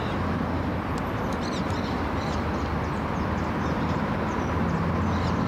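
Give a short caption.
Steady outdoor background noise with a low hum and faint distant voices, and a few short, high-pitched calls or clicks here and there.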